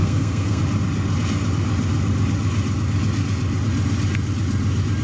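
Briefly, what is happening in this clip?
GE AC44i diesel-electric locomotives running with a steady low drone as an iron-ore train passes at low speed.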